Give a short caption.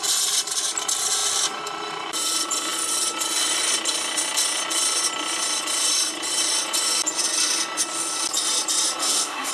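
Wood turning on a belt-driven lathe: a hand-held chisel scraping and cutting into the spinning wood and throwing off chips, over a steady hum from the lathe's electric motor. The cutting stops briefly a few times as the tool is lifted.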